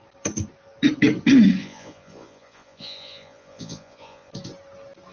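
Computer mouse and keyboard clicks, a few separate sharp clicks, with a short cough-like throat sound about a second in and a faint steady hum underneath.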